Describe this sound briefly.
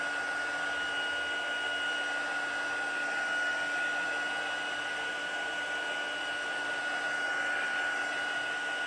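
Handheld craft heat gun running steadily, a fan blowing air with a steady whine on top, heat-setting chalk paste.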